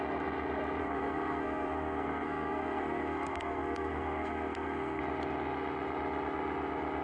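An engine running steadily, an even drone that holds one pitch, with a few light clicks about three and a half to four and a half seconds in.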